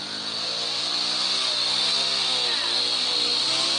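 Small step-through motorcycle engine revving up and down repeatedly as the rear wheel spins and slides in deep mud.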